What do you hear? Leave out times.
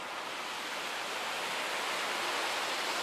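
Sea surf washing against a breakwater.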